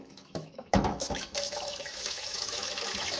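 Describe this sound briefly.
Two metal forks mixing and tossing seasoned pancit canton noodles in a bowl: scattered clicks and scrapes of fork on bowl.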